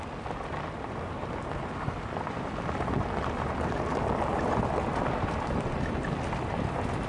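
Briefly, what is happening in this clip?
Wind buffeting the microphone at an open window of a moving vehicle, over the low rumble of tyres on a gravel road.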